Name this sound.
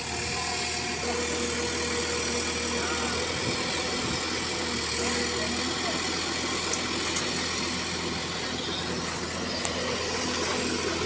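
excavator engine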